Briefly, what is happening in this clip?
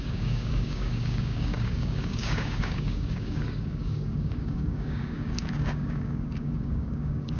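A steady low rumble of outdoor background noise, with a few sharp clicks from handling a spinning reel.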